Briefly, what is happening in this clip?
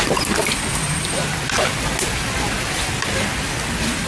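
Spoon clicking and tapping against cooked snail shells as chili sauce is spooned into them.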